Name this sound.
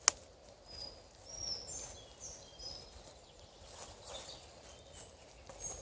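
sticks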